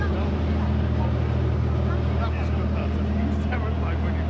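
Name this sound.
boat engine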